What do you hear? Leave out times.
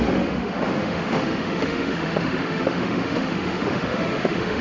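Busy city street noise heard while walking: a steady rumble with light footsteps clicking on stone paving.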